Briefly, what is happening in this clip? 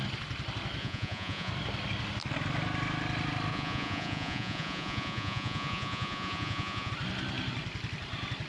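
Radio-controlled boat's motor whining at steady pitches that shift from time to time with the throttle, over a steady low rumble of wind on the microphone.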